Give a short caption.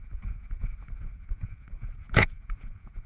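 A dog running through snow with a GoPro camera strapped to its back: irregular paw thuds and snow crunches close to the camera, with the camera housing rubbing against the harness. One sharp knock late on is the loudest sound.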